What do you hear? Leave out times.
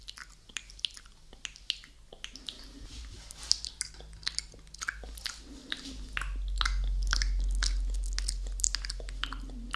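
Close-miked ASMR mouth sounds.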